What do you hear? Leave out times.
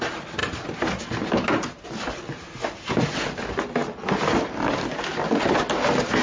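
Cardboard boxes being opened and handled: flaps scraping and rustling.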